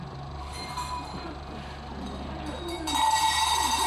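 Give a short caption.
A bell ringing.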